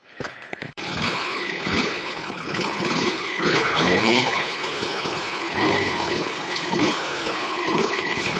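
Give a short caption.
Kawasaki KLX dirt bike's small single-cylinder four-stroke engine revving up and down over and over under throttle blips as it is ridden up steep, rough ground.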